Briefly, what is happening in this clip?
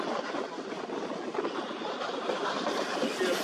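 Railway carriage running along the line: a steady rumble with the wheels clattering over the rail joints.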